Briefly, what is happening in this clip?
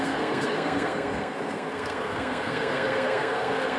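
EU07 electric locomotive departing and passing close by.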